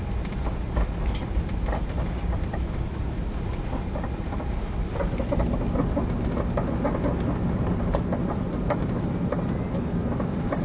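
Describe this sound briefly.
Inside the cabin of an Airbus A380 on its take-off roll: its four Engine Alliance GP7200 turbofans run at take-off thrust over the rumble and clatter of the wheels on the runway.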